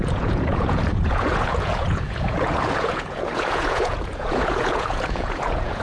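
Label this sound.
wading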